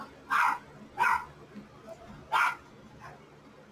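A dog barking: three short barks, the first two close together and the third after a pause of more than a second.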